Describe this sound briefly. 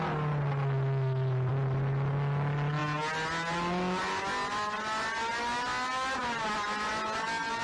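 Race car engine heard from inside the cockpit, its pitch repeatedly climbing under acceleration and dropping at each gear change.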